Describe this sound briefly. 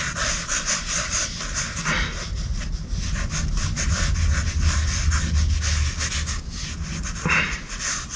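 Felt-tip marker scribbling on sketchbook paper: faint, fast scratchy strokes, coming in runs with brief pauses.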